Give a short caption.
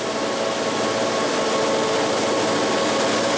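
Diesel locomotive engine running steadily with a constant hum, mixed with wheel and rail noise, heard from the walkway of the moving locomotive. Three brief hisses cut in.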